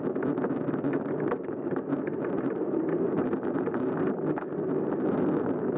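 Wind buffeting the microphone and tyre noise from a bicycle being ridden over pavement, steady throughout, with many small rattling clicks.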